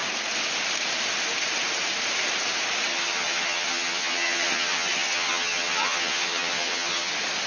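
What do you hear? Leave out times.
Heavy rain pouring down steadily onto wet bare ground, a dense, even hiss of splashing drops.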